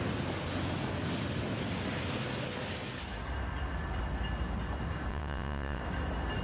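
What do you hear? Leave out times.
Diesel freight trains passing close by: locomotive engine rumble with the clatter and squeal of freight-car wheels on the rails.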